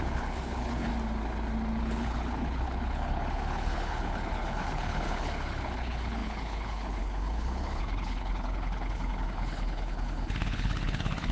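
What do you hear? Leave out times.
Diesel engines running steadily, including a wheel loader raising a trailer.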